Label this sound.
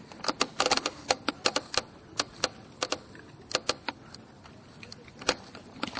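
toy blaster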